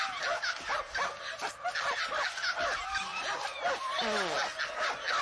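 Many short animal cries overlapping one another, each quickly rising and falling in pitch, with a few lower, longer falling calls about four seconds in.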